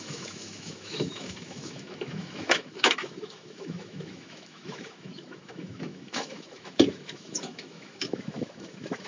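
Choppy water lapping and slapping against the hull of a small drifting fishing boat, with a few sharp knocks: two close together about two and a half seconds in and the loudest about seven seconds in.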